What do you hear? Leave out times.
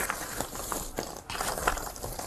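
Fingers rummaging and stirring loose cardboard jigsaw puzzle pieces in a cardboard box, a dry rustling clatter in repeated bursts with small sharp clicks as pieces are picked up and dropped.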